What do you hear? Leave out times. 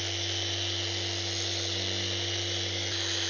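Electric random orbital sander running steadily on a painted boat cabin top: an even motor whir with the hiss of the sanding pad on the paint, smoothing out a rough paint finish.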